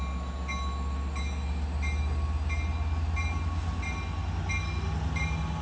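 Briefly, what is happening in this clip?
Long Island Rail Road diesel locomotive hauling a short inspection train past at a station.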